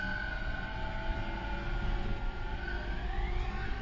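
JR East E231-series electric train's three-level IGBT VVVF inverter and traction motors, with several steady electric tones over the running rumble. The tones fall slowly, then glide upward from about three seconds in.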